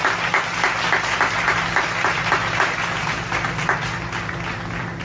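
Applause: sharp hand claps at about three or four a second over a steady wash of clapping. The claps stop about three and a half seconds in, and the wash then fades.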